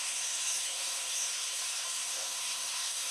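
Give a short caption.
Steady high hiss with a faint thin whine underneath.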